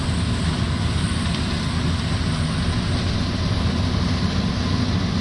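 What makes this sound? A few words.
combine harvester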